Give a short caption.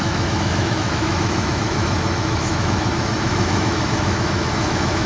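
The V12 diesel from a Russian T-55 tank, fitted to a giant motorcycle, running steadily without revving.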